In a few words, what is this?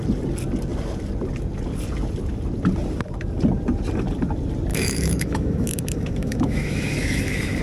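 fishing reel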